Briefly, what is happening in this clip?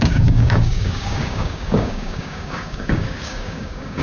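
A steel personnel door in a shipping container is unlatched by its lever handle and swung open.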